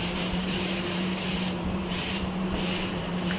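A crumpled tissue rubbed back and forth over an oil-coated sheet of paper, wiping off the excess oil: repeated papery swishes, a few strokes a second, over a steady low hum.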